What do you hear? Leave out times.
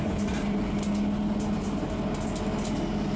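Mercedes-Benz Citaro G articulated bus with Voith automatic gearbox heard from inside the passenger cabin while driving: a steady engine and drivetrain drone at an even pitch over road rumble and light interior rattles.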